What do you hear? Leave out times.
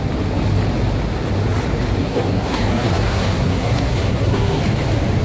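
Steady wash of canal water and a low boat-engine hum, with wind on the microphone.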